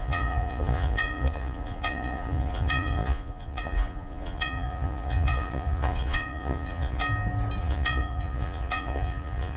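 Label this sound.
crossing bell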